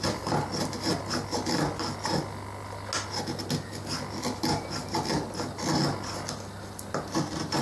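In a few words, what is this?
knife on wood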